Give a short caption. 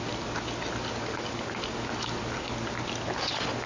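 French bulldog licking cream cheese off its muzzle and whiskers.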